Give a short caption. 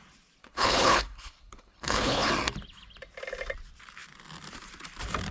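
A round file scraping across the cutters of a Stihl chainsaw chain in repeated sharpening strokes.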